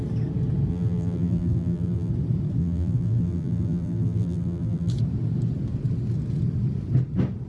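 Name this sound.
airplane cabin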